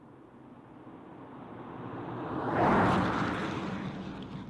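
Holden Commodore VXR's 3.6-litre V6 sedan approaching and passing at speed, with engine and tyre noise building to a peak about three seconds in. The sound then fades as the car brakes hard going away.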